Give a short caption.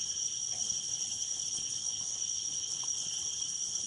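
Loud, steady chorus of forest insects: a high-pitched drone at several pitches at once.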